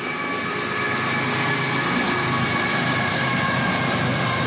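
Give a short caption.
Florida East Coast GE ES44C4 diesel locomotives approaching with the lead unit's air horn sounding one long, steady chord over a growing engine rumble and wheel noise.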